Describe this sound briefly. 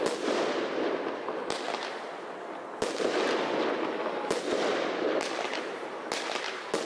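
Lesli Black Thunder Kong 16-shot salute battery firing.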